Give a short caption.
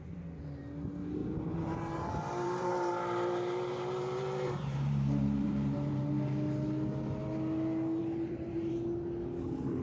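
A Porsche 911 accelerating hard on full throttle.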